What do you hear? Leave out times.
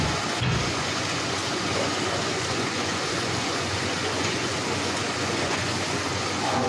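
Bok choy simmering in sauce in an aluminium wok over a gas flame: a steady low hiss of bubbling.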